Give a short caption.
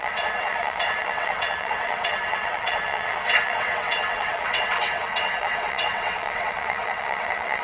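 Model diesel locomotive sound.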